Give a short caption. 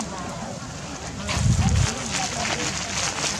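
Indistinct murmur of many people talking at once.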